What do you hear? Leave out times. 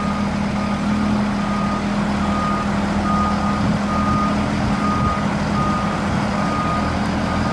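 Backup alarm on a Roadtec RP-190 asphalt paver beeping at an even pace over the steady running of its Cat C7 diesel engine.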